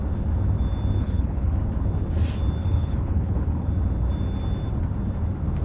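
Steady low room hum with a faint high whine that comes and goes, and a brief whiteboard-marker stroke about two seconds in.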